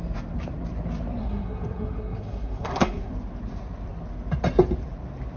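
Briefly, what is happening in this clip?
Steady low rumble with a few light clicks and two louder knocks.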